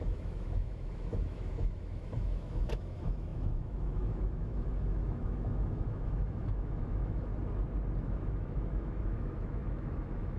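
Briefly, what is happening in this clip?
Steady road and engine noise of a car driving along, heard from inside the car.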